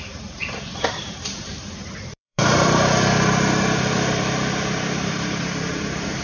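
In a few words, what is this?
birds and engine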